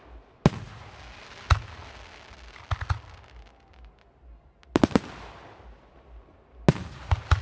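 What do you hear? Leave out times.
Aerial fireworks shells bursting one after another in a display, sharp bangs often coming two or three in quick succession.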